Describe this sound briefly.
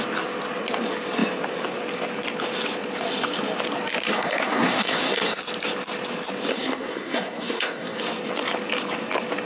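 Close-miked eating.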